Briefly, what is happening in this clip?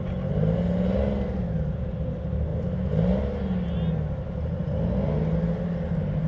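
Diesel engine of an M113-type tracked armoured personnel carrier running and revving up and down several times as the vehicle creeps forward at low speed.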